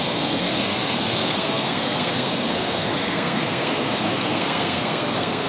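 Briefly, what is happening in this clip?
Fast, muddy mountain stream rushing over rocks, a loud steady rush of water.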